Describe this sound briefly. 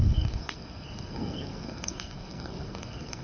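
Night insect chorus: a steady high trill.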